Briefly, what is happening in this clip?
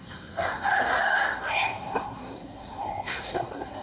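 Chicken chicks peeping.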